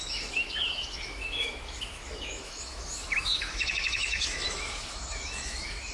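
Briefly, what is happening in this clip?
Several songbirds singing and calling over one another in riverside woodland: quick trills, chirps and whistles overlapping throughout, with a steady low rumble underneath.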